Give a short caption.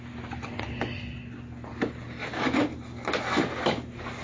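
Hands working at a cardboard box to free missed packing tape: scattered clicks, scrapes and rustles of tape and cardboard.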